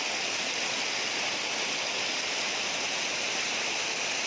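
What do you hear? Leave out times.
Spring-fed mountain stream cascading over rocks: a steady rush of water.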